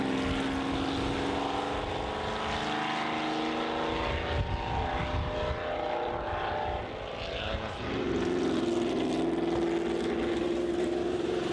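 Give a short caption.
Historic sports racing car's engine at full throttle, its note climbing through the revs and dropping back at each gear change or lift several times.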